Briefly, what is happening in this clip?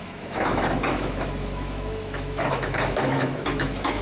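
Kobelco SK125SR hydraulic excavator's diesel engine running with a low steady drone while the boom and arm are raised and lowered. Clunks and knocks from the hydraulics and linkage come through over it.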